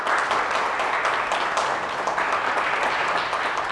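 Audience applauding steadily with many hands clapping.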